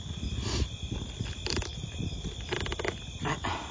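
Crickets chirping in a steady, high trill. A few brief rustling noises up close come from hands working the fish.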